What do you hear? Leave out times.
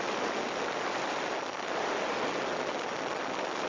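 In-flight sound from an MFD Crosswind Nimbus Pro RC plane: steady airflow rush over the airframe with the faint whine of its twin electric motors and propellers.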